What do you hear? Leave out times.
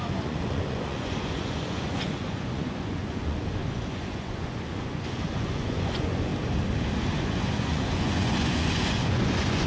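Ocean waves breaking on a beach, with wind buffeting the microphone.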